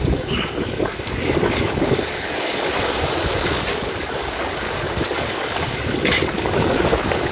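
Wind blowing on the microphone and sea water rushing and splashing past the hull of a Cal 29 sailboat running before a strong wind in choppy open ocean. A few brief sharper sounds break through, the loudest about two-thirds of the way in.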